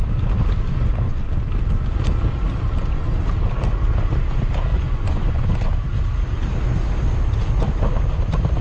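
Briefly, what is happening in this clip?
Wind rushing over the microphone of a camera on a moving bicycle, over the steady rumble of the bike's tyres on paving and cobbles, with a few sharp clicks and rattles.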